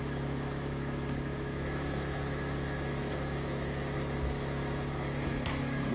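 A steady mechanical hum, an even low drone from a running machine, with a faint click near the end.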